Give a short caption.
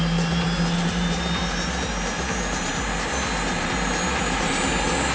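Helicopter running, with a high whine that climbs steadily in pitch over a steady low pulse.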